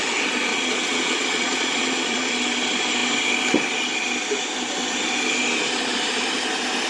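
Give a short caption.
Countertop blender with a glass jug running steadily at full speed, blending a thick drink, with a couple of brief knocks along the way.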